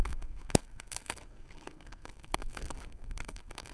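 Fingers rubbing and pressing the silicone ear of a binaural microphone, heard close up: dense crackling scratches with irregular sharp clicks and a low rumble of handling.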